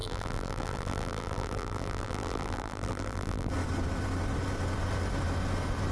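Motorcycle engine running steadily at cruising speed, heard from the rider's seat, with a continuous low hum under an even rush of noise.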